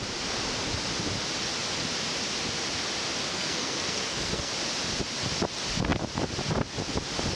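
Hurricane-force Bora wind blowing hard, a loud steady rush of wind with wind buffeting the microphone. It turns gustier and choppier from a little past halfway.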